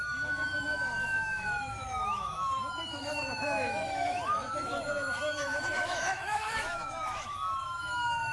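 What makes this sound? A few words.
siren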